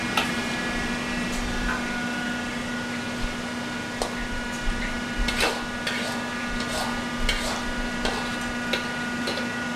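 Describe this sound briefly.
Steady hum of commercial kitchen machinery, with scattered knocks and clinks of utensils and dishes.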